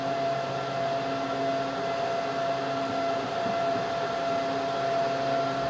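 Steady hiss with a faint steady whine from the speaker of an Icom ID-5100 FM transceiver, with no voice on the channel.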